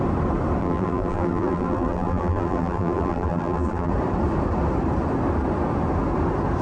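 Steady cabin drone of a Boeing 777-300ER in flight: even engine and airflow noise with no change in level.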